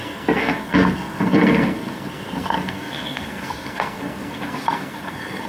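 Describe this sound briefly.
Small plastic container being handled while a toggle switch is fitted inside it: irregular hard-plastic knocks, clicks and scrapes, about half a dozen sharper knocks scattered through.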